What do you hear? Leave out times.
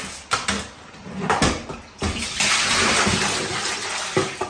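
Water sloshing and splashing in a plastic basin as a whole raw chicken is washed and lifted out, with a few knocks of plastic ware against the sink.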